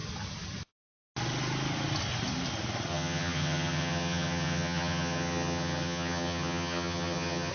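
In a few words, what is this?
road traffic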